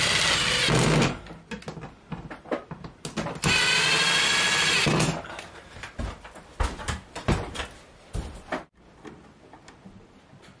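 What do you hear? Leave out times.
A handheld power drill driving screws into a round electrical box on a plywood ceiling: several runs of the motor.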